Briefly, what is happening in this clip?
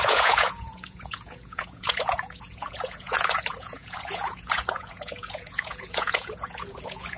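Water sloshing and splashing as a gold pan is swirled and dipped in shallow water by hand during gold panning, in irregular splashes.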